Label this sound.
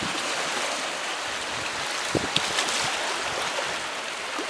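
surf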